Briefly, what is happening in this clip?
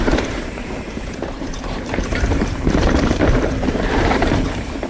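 Mountain bike riding down a rocky dirt trail, heard from a camera on the rider: a low rumble of tyres and riding that swells and fades.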